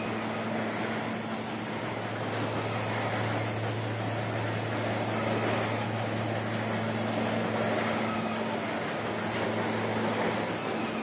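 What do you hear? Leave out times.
Petkus 541 seed cleaner running steadily: a low machine hum over an even rushing noise, the hum wavering now and then.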